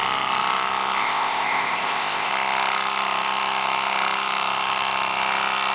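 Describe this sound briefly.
Milwaukee M12 FID cordless impact driver hammering under heavy load as it drives a long bolt, about 15 cm by 10 mm, into a block of very hard wood. The hammering starts abruptly and goes on steadily at an even level.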